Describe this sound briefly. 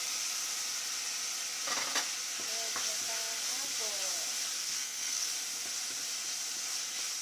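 Pineapple pieces sizzling in hot oil in a wok, loudest as they go in and slowly dying down, while a spatula stirs them.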